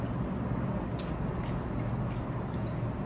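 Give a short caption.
Close-up chewing of a crisp-crusted fried Japanese curry bread, with about five short sharp crunchy clicks scattered through it over a steady low hum.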